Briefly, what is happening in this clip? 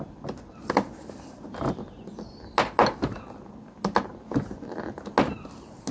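Irregular clicks and knocks of a screwdriver working out a screw in a Flymo hover mower's plastic deck.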